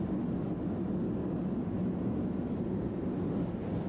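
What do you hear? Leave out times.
MBTA Red Line subway car running through the tunnel, heard from inside the car: a steady, even rumble of wheels on rail that holds unchanged throughout.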